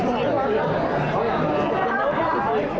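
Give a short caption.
Several people talking at once: overlapping conversational chatter of a group.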